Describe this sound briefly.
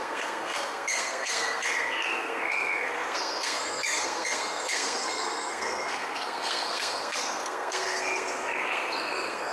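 Birds calling.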